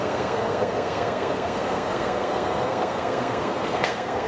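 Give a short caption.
Alishan Forest Railway narrow-gauge train running through a tunnel: a steady, unbroken rumble and rattle of wheels and carriages.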